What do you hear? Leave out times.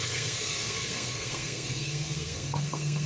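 Wooden spatula stirring wet chole masala in a pressure cooker pot, the masala sizzling with the added water.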